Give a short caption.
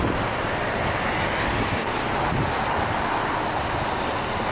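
Steady outdoor background noise, an even hiss, with a couple of soft bumps from the phone being carried.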